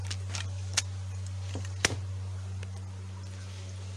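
A steady low hum with a few short sharp clicks or taps over it, the loudest about two seconds in.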